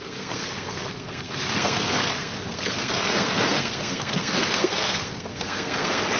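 Sea waves breaking, a rushing surf that swells about one and a half seconds in, surges unevenly and eases toward the end.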